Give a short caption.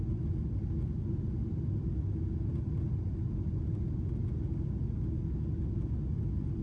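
Boeing 777-300ER's GE90-115B jet engines running at high takeoff thrust: a loud, steady low rumble with a faint hum, unchanging throughout.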